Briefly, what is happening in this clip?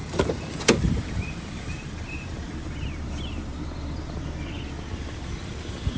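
Steady low rumble of motor vehicles and traffic, with gusts of wind on the microphone.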